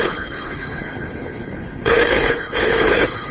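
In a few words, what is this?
telephone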